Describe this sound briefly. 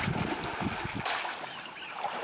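Rainbow trout splashing in a crowded net, water slapping and splattering unevenly as dip nets scoop the fish out.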